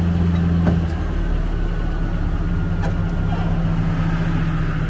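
Nissan pickup truck's engine idling steadily just after being started, with a faint click about a second in.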